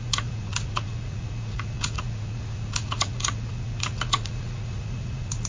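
Ozone Strike Pro mechanical keyboard with clicky Cherry MX Blue switches and thin stock ABS keycaps, struck in scattered keystrokes: about fifteen sharp clicks in short irregular groups with pauses between them.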